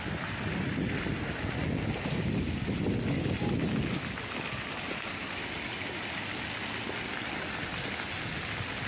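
Ground-level fountain jets spraying and splashing onto wet paving: a steady rushing hiss of water, louder and deeper for a couple of seconds about one and a half seconds in.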